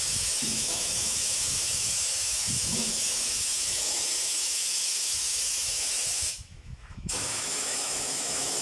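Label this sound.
spray gun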